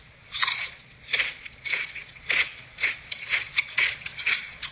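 A person biting into and chewing crisp food close to the microphone, loud crunches coming about every half second.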